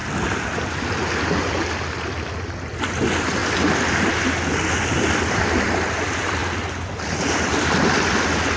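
Small river waves lapping and washing onto a sandy bank, with some wind buffeting the microphone.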